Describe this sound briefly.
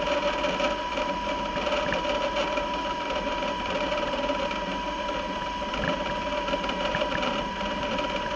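Band saw running with a steady whine.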